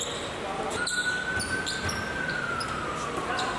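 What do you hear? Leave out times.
Basketball bouncing and knocking on an indoor court, with players' voices echoing in the hall.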